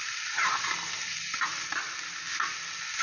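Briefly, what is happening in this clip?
Chopped onions sizzling as they sauté in oil in a pan, stirred with a spatula, with irregular sharp knocks and scrapes of the spatula against the pan.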